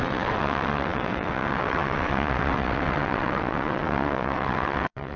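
Steady road traffic noise from a city street, a little louder in the middle. It cuts out for a moment near the end and comes back quieter.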